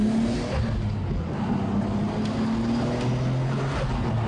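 Car engine running at a steady cruise, heard from inside the cabin with tyre and road noise, its pitch shifting slightly as the revs change.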